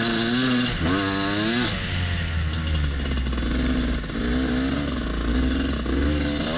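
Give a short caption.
Husqvarna WR250 two-stroke enduro bike engine heard from on board, revving hard and easing off again and again, its pitch rising and falling with the throttle.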